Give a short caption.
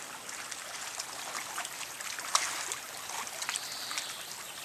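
Small waves lapping gently at a pebble shoreline: a steady trickling wash of sea water with scattered light clicks and splashes among the stones.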